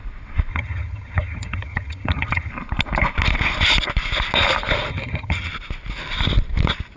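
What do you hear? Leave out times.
A GoPro camera on a dog's harness jostling as the dog moves: dense, irregular clicks and knocks of the camera housing and mount.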